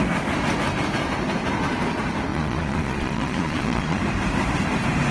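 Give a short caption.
Freight train cars rolling past at close range: a steady rolling rumble of steel wheels on rail, with rapid clicks.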